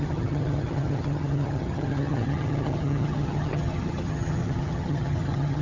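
Steady low rumble of a car's engine and tyres heard from inside the moving car's cabin, with a single sharp click a little past halfway.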